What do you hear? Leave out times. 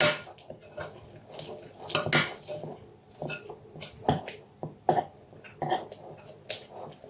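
Metal spoon stirring a thick mixture in a glass measuring jug, clinking and scraping against the glass in irregular strokes, with a few sharper knocks.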